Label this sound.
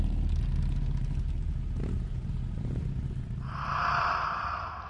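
engine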